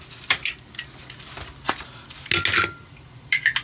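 Sharp metallic clicks and clinks from Zippo lighter cases and a butane insert being handled. The loudest is a quick cluster about two and a half seconds in, which leaves a brief ring.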